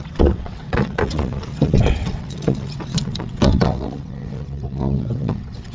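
Irregular knocks, clatter and a metallic rattle of fishing gear against a plastic kayak hull while a hooked northern pike is being brought up alongside, the loudest knock a little under three and a half seconds in.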